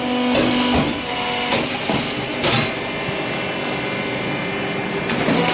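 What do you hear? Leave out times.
PMB 1200 biomass briquette press running with a steady droning hum, punctuated by several sharp knocks at uneven intervals.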